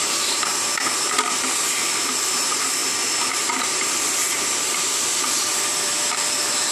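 Vacuum cleaner running steadily, its hose sucking waste toner dust out of a laser printer's toner waste bin, with a light knock about a second in.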